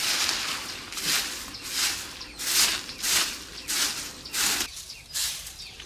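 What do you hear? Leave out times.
A long-bristled broom sweeping dry leaves over bare earth, with repeated swishing strokes and rustling leaves.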